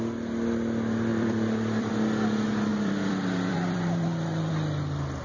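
Off-road jeep's engine revving hard under load in a mud bog. It holds a steady high pitch for about three seconds, then sags slowly and drops away about five seconds in.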